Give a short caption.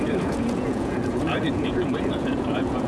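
Steady road noise inside a car driving on a rain-soaked highway, tyres running on wet pavement, with indistinct talking over it.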